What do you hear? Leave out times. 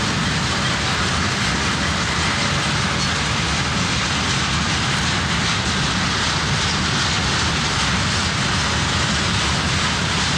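Long freight train of railway tank wagons rolling past, a steady noise of wheels on rails.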